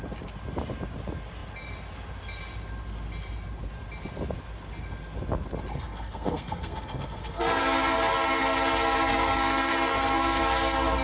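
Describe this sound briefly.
Norfolk Southern SD40-2 diesel locomotive approaching and passing, blowing its Leslie RS-3L three-chime air horn in the long, long, short, long pattern of the grade-crossing signal.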